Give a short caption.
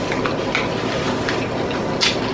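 Close-up mouth sounds of eating curry chicken feet: chewing, wet lip smacks and finger sucking, heard as scattered short smacks and clicks over a steady low room hiss.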